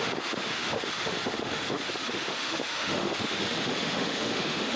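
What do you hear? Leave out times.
Miniature live-steam locomotive and its riding cars running on a raised track: a steady rumble and clatter of small wheels on the rails, with wind on the microphone.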